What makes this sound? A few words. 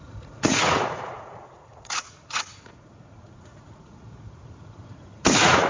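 rifle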